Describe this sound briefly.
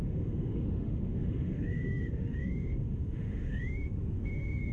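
Wind rushing over the microphone in flight.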